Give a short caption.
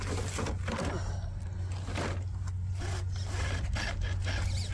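Traxxas TRX-4 K10 RC rock crawler working up a steep rock face: its small electric drivetrain whirs in short bursts while the tyres scrape and grip on the stone.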